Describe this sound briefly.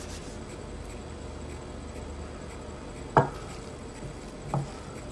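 Hands working stuffing in a glass Pyrex measuring jug: three light knocks against the glass.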